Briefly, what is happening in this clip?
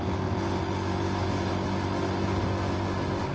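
Honda Super Cub C125's single-cylinder four-stroke engine and exhaust under way.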